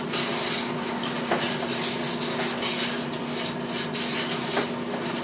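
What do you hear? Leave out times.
Shower curtain rings clicking and rattling against a metal shower rod as a curtain is hung on it.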